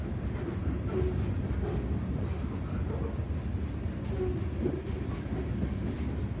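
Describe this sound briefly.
Freight train cars rolling past: a steady rumble of steel wheels on rail, with scattered clicks and clanks from the wheels and couplers.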